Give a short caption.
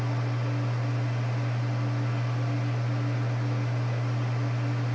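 Steady low hum of a large-format inkjet printer's fans running while the print is stopped.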